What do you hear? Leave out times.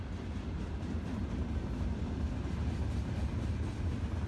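Freight train hauled by two coupled VL10UK DC electric locomotives, approaching with a rumble that grows louder.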